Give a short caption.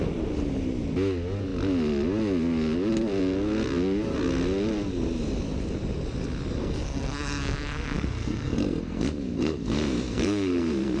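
2015 Yamaha YZ250F's single-cylinder four-stroke engine through a full FMF titanium exhaust, revving up and falling back over and over as the rider accelerates, shifts and rolls off around a motocross track. A few sharp clicks cut through along the way.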